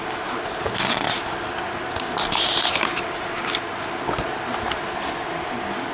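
Crisp paper pages of a handmade journal being turned by hand: rustling and crackling, loudest about a second in and again from about two to three seconds in, with a few light paper ticks after.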